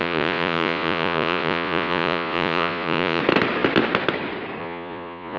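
Aerial fireworks salute crackling overhead: a rapid volley of sharp cracks, several a second, that dies away about four seconds in.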